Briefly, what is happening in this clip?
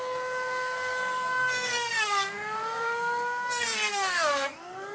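High-speed power tool working wood.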